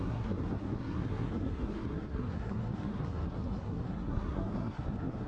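Steady wind noise buffeting the microphone of a camera in a moving car, a low rumble with road noise underneath.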